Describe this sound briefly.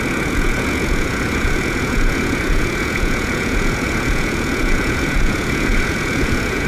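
Steady rush of a small mountain-stream waterfall and cascade, with irregular soft low thumps.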